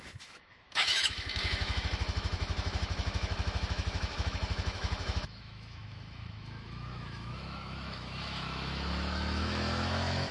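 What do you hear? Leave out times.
Small Honda single-cylinder four-stroke motorbike.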